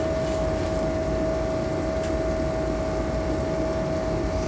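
Steady mechanical drone of machinery running in the towboat galley, with one constant humming tone over a rumbling noise and a single sharp knock at the very end.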